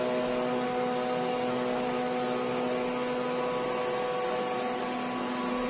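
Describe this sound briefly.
Roborock S55 robot vacuum running, a steady whirring hum with a few held tones, growing a little louder and softer over time.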